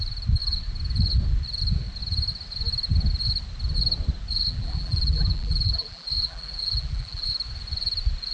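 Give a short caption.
Crickets chirping in a steady run of evenly spaced, high-pitched chirps, with gusts of wind rumbling on the microphone.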